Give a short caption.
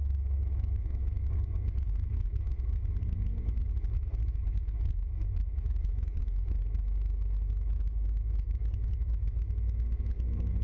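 Steady low rumble of a van's engine and tyres, heard from inside the cab while it drives along a wet road.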